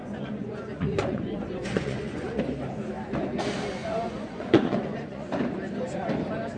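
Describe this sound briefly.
A padel rally.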